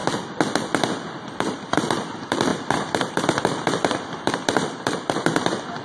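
Fireworks going off: a fast, irregular run of sharp bangs and pops, several a second, over a steady background hiss.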